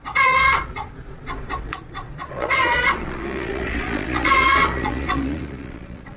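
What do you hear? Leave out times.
A chicken calling over and over.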